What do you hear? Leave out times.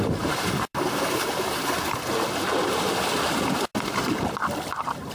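Water splashing and sloshing close to the microphone, with rubbing and handling noise against the raft.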